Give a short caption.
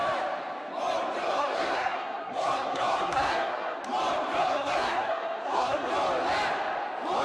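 A large crowd shouting together in a big echoing hall, many voices at once.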